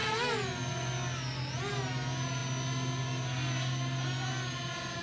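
Fimi X8 Mini quadcopter's propellers whining as it hovers low. The pitch wobbles near the start and again about one and a half seconds in as the motors adjust, then holds steady.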